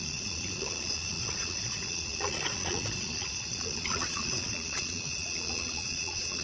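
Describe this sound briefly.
Steady high-pitched chirring chorus of night insects such as crickets.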